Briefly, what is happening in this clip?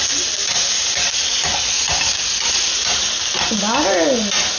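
Diced red onion and garlic sizzling in butter in a stainless steel skillet, sautéing until translucent, with the frequent clicks and scrapes of a spatula stirring against the pan.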